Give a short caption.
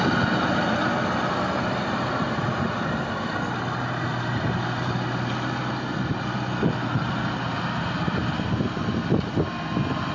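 Crown Sumo tracked rice combine harvester running: its engine and threshing machinery make a loud, steady drone with a low hum.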